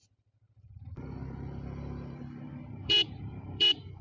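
Yamaha R15 V4's single-cylinder engine starts running steadily about a second in as the bike rides off. Near the end, two short, loud honks of the motorcycle's horn come under a second apart.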